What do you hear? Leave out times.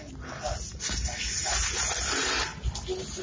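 Cleaning a granite countertop.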